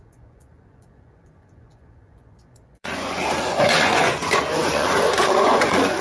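A faint low hiss, then, about two and a half seconds in, skateboard wheels rolling loud and rough on a concrete bowl, with a few sharp clacks of the board.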